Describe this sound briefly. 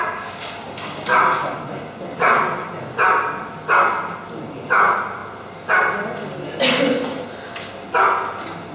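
Recorded dog barking played over loudspeakers into a hall.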